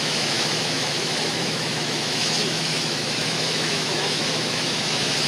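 Steady rush of wind and water over a low, even engine drone from a cruise boat under way.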